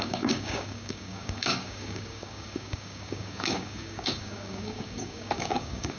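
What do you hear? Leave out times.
Small plastic slime tubs being handled: scattered faint clicks and taps of the containers.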